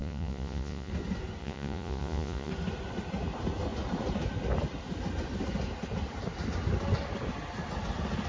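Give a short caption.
JR East E217-series electric multiple unit running past the platform: a steady low rumble of wheels on rail, with faint clicks scattered through it.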